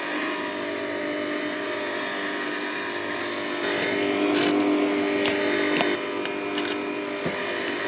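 Electric meat grinder running with a steady motor hum as the pusher forces baby beets and pike fish-cake mixture through the grinder plate. It gets a little louder for a couple of seconds around the middle.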